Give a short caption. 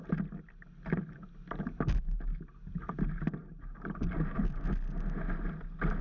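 Water slapping and splashing against a stand-up paddleboard, heard close up from the board's deck as a dense, irregular run of short splashes with a low steady rumble underneath.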